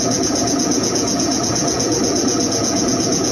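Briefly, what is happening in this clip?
Meitetsu electric train standing at the platform, its onboard equipment giving a steady, unchanging hum with a thin high whine above it.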